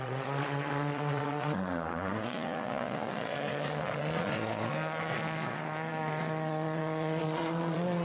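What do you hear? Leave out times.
Racing car engines revving hard on a gravel circuit.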